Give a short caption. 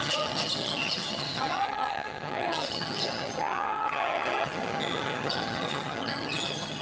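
Basketball game on a hardwood gym floor: sneakers squeaking in short rising-and-falling chirps.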